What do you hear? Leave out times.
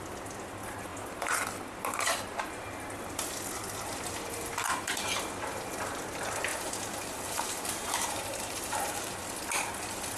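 Red chilli paste frying in hot oil in a steel kadhai. A few sharp clinks of a spoon against steel as the paste is scooped in.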